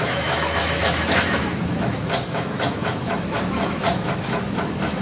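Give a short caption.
Metal clicking and clanking from hand tools working on metal parts, a quick irregular run of ticks over a steady low hum.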